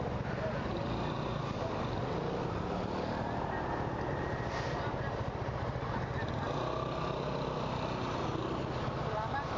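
Yamaha Aerox scooter's single-cylinder engine idling steadily while it waits and creeps forward at a gate.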